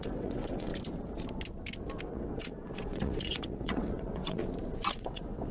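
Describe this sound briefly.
A bar of soap and a small carving blade handled on a metal tray: a run of sharp, irregular clicks and light taps.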